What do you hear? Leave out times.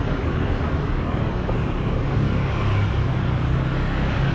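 Street traffic.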